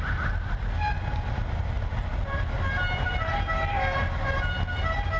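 A steady low rumble from classic cars running at a car meet. In the middle there is a run of short, high-pitched toots.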